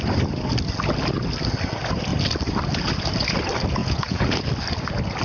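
Wind rumbling on the microphone of a camera mounted on a kayak, with the splash and drip of double-bladed paddle strokes heard as many small scattered ticks.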